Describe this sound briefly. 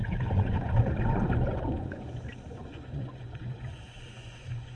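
Scuba diver breathing through a regulator underwater: a soft hiss on each inhale.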